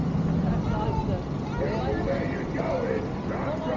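Children's voices calling outdoors, with the low running of a vehicle engine underneath that fades after about a second and a half.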